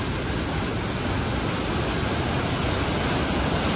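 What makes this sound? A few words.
river water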